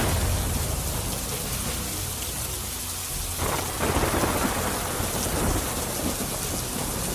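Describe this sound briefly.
Heavy monsoon rain pouring steadily, with a deep rumble that swells several times.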